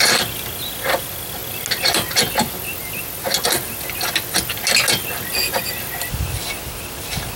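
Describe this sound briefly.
Irregular sharp metallic clicks and clinks as a wrench turns the screw of a bolt-type puller, drawing the bearing housing out of an Evinrude 9.9 outboard's lower unit.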